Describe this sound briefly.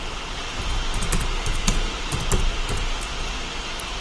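Computer keyboard being typed on in short, irregular runs of key clicks.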